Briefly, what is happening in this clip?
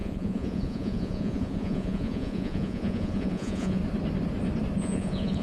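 Small narrow-gauge steam locomotive hauling coaches as it approaches, its low running rumble and wheel noise growing steadily louder.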